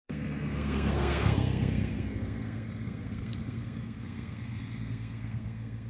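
A motor vehicle passing close by, its noise swelling to a peak about one and a half seconds in and then fading, over a steady low engine hum.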